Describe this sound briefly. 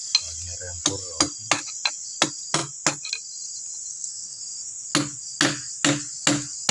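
Wooden mallet striking a steel chisel that cuts into an ironwood (ulin) log.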